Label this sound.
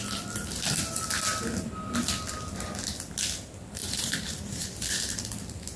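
paper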